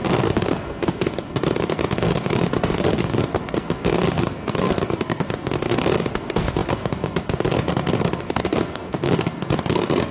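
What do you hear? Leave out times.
Daytime fireworks barrage.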